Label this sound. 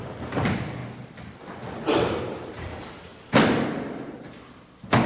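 body fall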